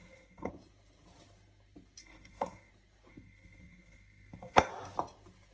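Hands kneading poori dough in a glass bowl: scattered soft knocks and taps of hands and dough against the glass, with a sharper knock of the bowl just under five seconds in, over a faint low hum.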